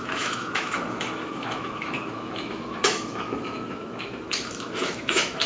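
Close-up chewing of crisp fried food: irregular crunches and mouth clicks, with a quick cluster of louder crunches near the end.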